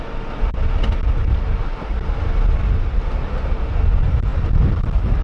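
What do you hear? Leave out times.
Miniature ride-on train running along its narrow track, heard from on board as a steady low rumble.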